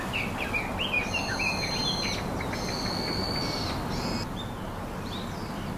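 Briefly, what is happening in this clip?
Small birds chirping and singing continuously over a steady background hiss.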